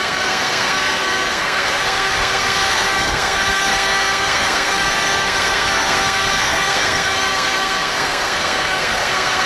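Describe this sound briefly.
Tek Sumo flying wing's electric motor and propeller in flight, heard from the onboard camera.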